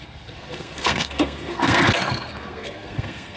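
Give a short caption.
Small petrol engine on a power weeder being pull-started.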